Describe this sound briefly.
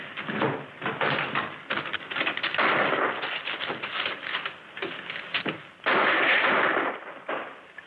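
Gunfight on an old film soundtrack.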